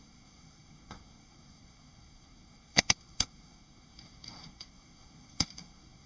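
Scattered computer mouse and keyboard clicks: three sharp clicks in quick succession about three seconds in, a few faint ones after, and one more sharp click near the end.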